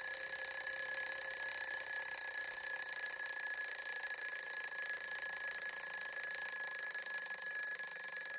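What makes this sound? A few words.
alarm clock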